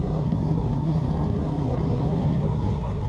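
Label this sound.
airplane engine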